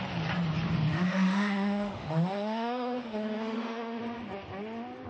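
Rally car engine revving hard through a stage, its pitch climbing and dropping again and again with gear changes and lifts, growing fainter near the end.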